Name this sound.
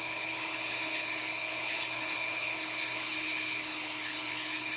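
rotary tool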